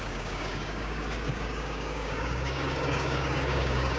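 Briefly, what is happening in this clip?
Concrete mixer truck's diesel engine running steadily.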